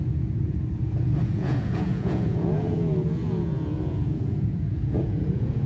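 A column of motorcycles rolling past at low speed, many engines running together in a dense, steady rumble. Around the middle, one engine is revved up and down a few times.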